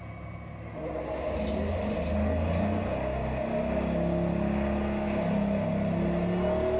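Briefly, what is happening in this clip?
Excavator engine running.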